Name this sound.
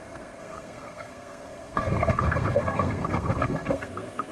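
exhale bubbles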